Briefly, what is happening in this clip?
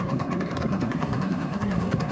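Miniature railway locomotive and train running along the track, heard from the seat just behind the engine.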